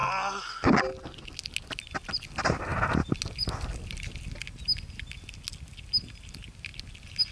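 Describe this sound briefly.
Columbian ground squirrels at a ground-level camera: quick scratching, pattering and clicking as they feed and brush against it.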